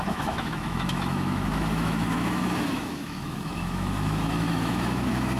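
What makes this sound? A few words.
backhoe loader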